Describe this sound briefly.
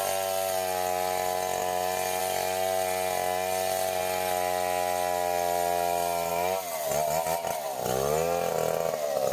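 Stihl two-stroke chainsaw running at full throttle while ripping a log lengthwise into planks, a steady high-pitched drone.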